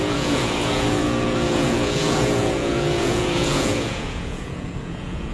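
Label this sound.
engine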